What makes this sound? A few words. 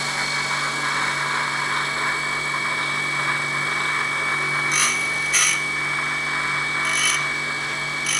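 tool grinder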